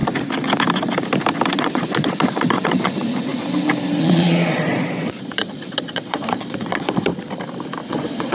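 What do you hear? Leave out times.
Hard plastic dashboard trim clicking, scraping and rattling as the instrument-cluster bezel of a 2005 Toyota Land Cruiser is pried loose with a flat screwdriver and pulled off by hand. The handling sounds are irregular, with a couple of louder sharp snaps of clips letting go.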